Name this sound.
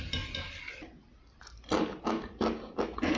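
chips crunching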